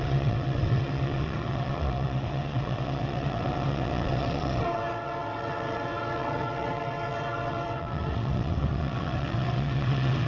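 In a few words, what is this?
locomotive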